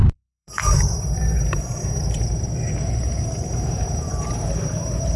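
Night-time outdoor ambience: a steady high-pitched insect drone over a continuous low rumble, after a brief cut to silence.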